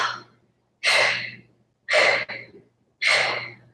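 A woman breathing out sharply through her mouth four times, about once a second, in time with repeated knee drives from a plank.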